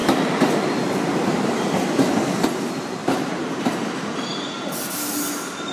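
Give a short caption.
R62A subway train pulling into the station and braking to a stop: loud rumble of steel wheels on the rails with high wheel and brake squeal gliding down in pitch, fading as it slows.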